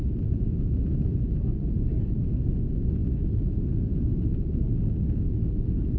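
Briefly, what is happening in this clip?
Steady low rumble inside the cabin of a Boeing 777-300ER taxiing, from its GE90 engines and its wheels rolling on the taxiway.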